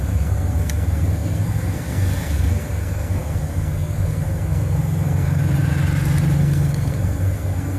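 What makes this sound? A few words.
plastic toys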